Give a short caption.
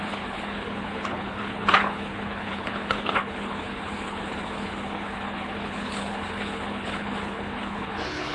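Steady machine hum of a room's background.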